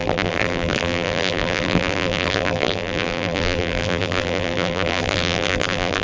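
Plastic packaging and a new iPad case being opened and handled: scattered small clicks and crinkles, with one louder snap about two and a half seconds in.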